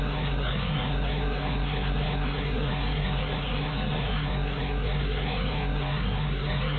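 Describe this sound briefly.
Steady electrical mains hum: a low buzz of several unchanging tones over a faint hiss, with no rise or fall in level.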